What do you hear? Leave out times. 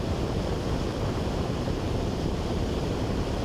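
Steady, loud in-flight noise from a small aircraft carrying an action camera: a rushing of wind mixed with motor sound, unchanging throughout.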